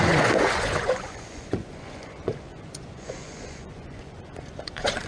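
A musky thrashing in a landing net at the water's surface, a loud splash in the first second that dies away into a few faint knocks and drips. A brief splash comes again near the end.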